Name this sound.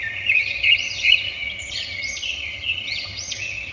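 bird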